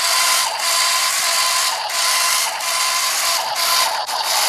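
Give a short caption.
A toy RC dump truck's small electric motor and plastic gearbox whirring as it drives over loose dirt.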